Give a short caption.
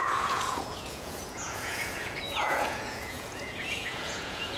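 Outdoor ambience.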